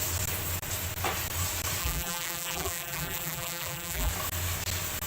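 Masala of ginger-garlic paste and ground spices sizzling in oil in a non-stick wok while a spatula stirs it, with a couple of brief spatula clicks against the pan. A steady low hum runs underneath.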